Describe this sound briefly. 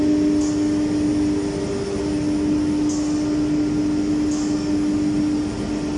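Spindle of an iGoldenCNC iG6-1325 ATC CNC router running at a steady pitch as it machines a board, over the rushing noise of dust extraction.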